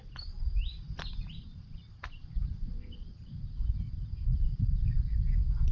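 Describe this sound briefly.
Long-handled hoe chopping and scraping into packed soil.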